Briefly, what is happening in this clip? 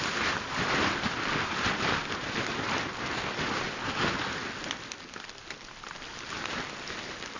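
Heavy rain pouring down, a dense steady hiss that swells louder several times.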